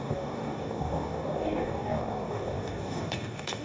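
Kitchen knife cutting limes on a wooden cutting board: three sharp knocks of the blade against the board in the last second.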